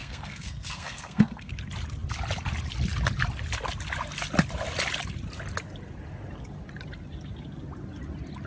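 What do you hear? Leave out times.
Shallow muddy water splashing and trickling.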